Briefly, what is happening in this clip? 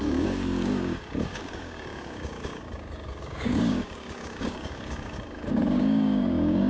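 Beta 250 two-stroke enduro motorcycle engine being ridden off-road, revved up and down again and again in short bursts of throttle with brief drops in between.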